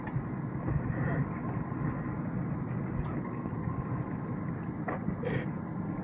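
Steady low rumble and hiss of wind and water around a center-console fishing boat, with one sharp click about six seconds in.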